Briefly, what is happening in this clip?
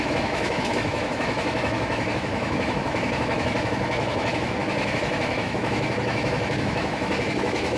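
Track sound of an Indian Railways LHB passenger coach running at speed, heard from its open door: a loud, steady rumble of wheels on rail with a few sharper clacks over rail joints.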